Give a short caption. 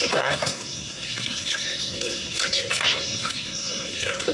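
Crickets trilling in repeated pulsed bursts over a steady high insect hum, with scattered sharp clicks and knocks throughout.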